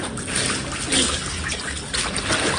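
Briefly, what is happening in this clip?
Swimming-pool water lapping and trickling as swimmers move through it, with small irregular splashes.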